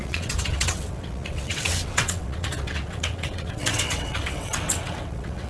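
Typing on a computer keyboard: a run of quick, uneven key clicks.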